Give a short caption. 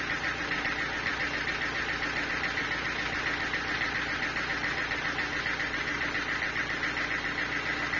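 Portable band sawmill running steadily, a constant machine drone with a high whine from the blade.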